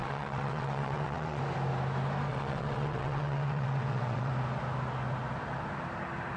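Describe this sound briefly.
Light road traffic: a steady wash of car tyre and engine noise.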